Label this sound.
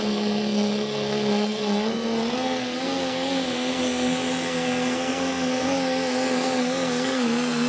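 diesel truck engine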